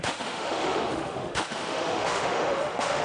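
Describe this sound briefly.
Handgun fired several times at irregular intervals during a practical shooting course of fire.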